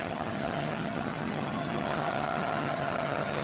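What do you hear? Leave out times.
Football stadium crowd noise: a steady mass of fans' voices.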